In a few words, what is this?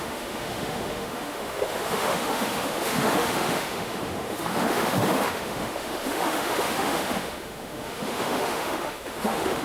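ocean waves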